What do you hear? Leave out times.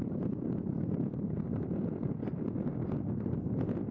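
Wind buffeting an outdoor camera microphone.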